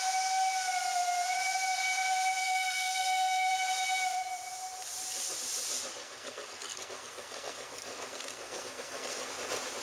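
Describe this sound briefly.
Narrow-gauge steam locomotive on the move.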